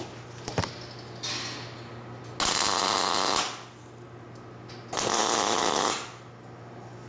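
MIG welder tack-welding expanded steel mesh to a steel grill-top ring: two crackling arc bursts, each about a second long, the first about two and a half seconds in and the second about two and a half seconds later, with a few small clicks before them over a steady low hum.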